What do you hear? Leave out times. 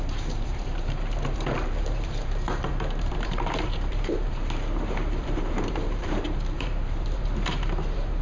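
Scattered light knocks, taps and scuffs of Cavalier King Charles spaniel puppies scrambling in a cardboard rolling tube and pushing plastic ball-pit balls on a wooden floor, over a steady low hum.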